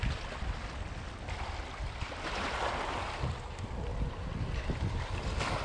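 Wind buffeting the microphone with a heavy, gusty rumble, while small waves wash and splash against shoreline rocks. The splashing swells about halfway through and again near the end.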